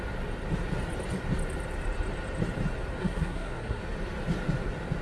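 Subway train running, heard from inside the car: a steady rumble with irregular low thuds.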